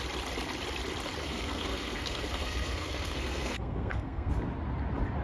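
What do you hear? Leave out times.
Water pouring from nine metal dragon-head spouts into a stone fountain basin, a steady splashing rush.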